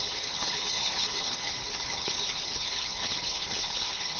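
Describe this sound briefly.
DBL 3000 on-car brake disc lathe turning a brake disc on the car's hub while its cutting tool skims the disc face: a steady high metallic hiss over a faint steady motor whine, at an even level throughout.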